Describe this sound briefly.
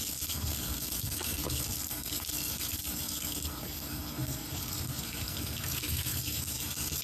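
Kitchen faucet running water into the sink while it is being washed, with a few light knocks.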